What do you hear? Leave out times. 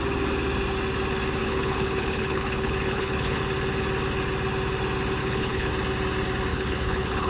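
Swaraj 724 XM tractor's two-cylinder diesel engine running steadily under load while its hydraulics tip a trolley loaded with soil.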